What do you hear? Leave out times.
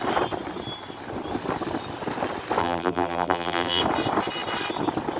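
Steady din of busy road traffic at a junction: motorbike, auto-rickshaw and car engines running together.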